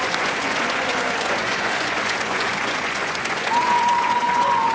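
Large crowd applauding, a dense patter of many hands clapping. About three and a half seconds in, a single long high tone is held over the clapping for about a second and a half.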